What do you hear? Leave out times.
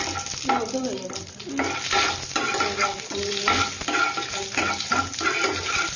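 Cumin seeds and whole spices sizzling in hot oil in a kadhai while a metal ladle stirs and scrapes across the pan.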